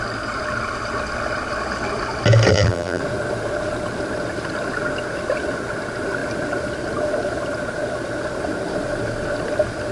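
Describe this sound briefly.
Underwater sound picked up through a waterproof camera housing in a salmon pool: a steady murmur of water with a faint hum.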